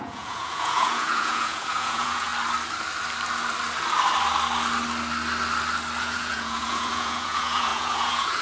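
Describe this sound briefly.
Garden hose spray nozzle showering water onto seedling trays: a steady hiss of spray and patter.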